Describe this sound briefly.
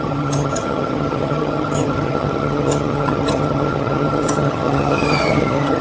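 A steady machine hum holding several fixed pitches, with a few light, sharp clicks scattered over it.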